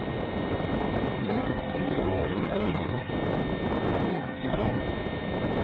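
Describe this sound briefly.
Onboard sound of an HK Fox foam RC motor glider in powered flight: its electric motor and propeller whining steadily, under heavy wind noise on the model's camera microphone.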